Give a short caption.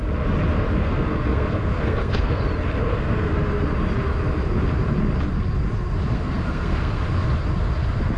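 Steady rushing wind and tyre noise from a mountain bike ride at speed, picked up by the rider's camera.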